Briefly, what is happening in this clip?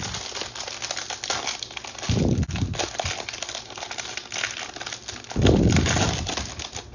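Clear plastic wrap being peeled and crinkled off a pack of 2020 Playbook football trading cards. There are a few low bumps of handling.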